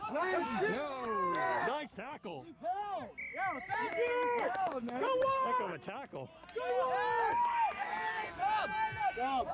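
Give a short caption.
Rugby players shouting and calling out across the field, several voices overlapping.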